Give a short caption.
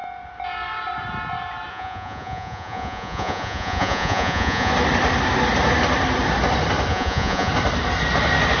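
Commuter electric trains passing one after another.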